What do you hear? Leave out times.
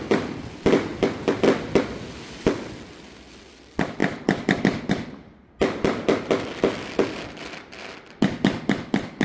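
Consumer aerial firework cake firing in volleys.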